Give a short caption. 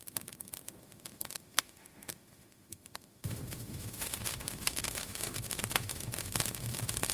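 Wood fire crackling, with many irregular sharp pops and snaps.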